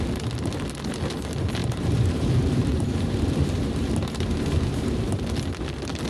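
Heavy rain pelting the windshield and roof of a moving car, heard from inside the cabin as a dense hiss of many small drop hits, over the steady low rumble of the car on the wet road.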